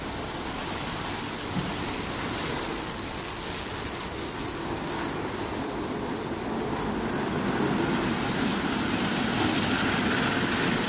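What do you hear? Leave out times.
Automatic car-wash gantry running.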